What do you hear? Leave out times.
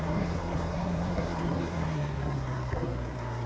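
ATV engine running beneath the rider while riding a dirt trail, its revs rising and settling back several times with the throttle.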